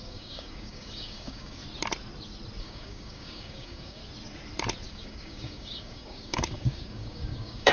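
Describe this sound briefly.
Scattered clinks and knocks of a metal pot, bowl, small plate and glass being handled, with birds chirping throughout.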